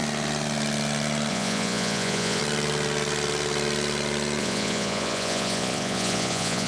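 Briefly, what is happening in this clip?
Farmall M tractor's four-cylinder engine, fuel turned up, running flat out under load while pulling a weight-transfer sled.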